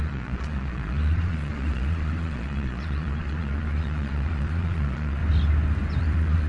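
Wind buffeting the microphone on an open seashore: a steady low rumble that swells and dips, with a few faint high chirps over it.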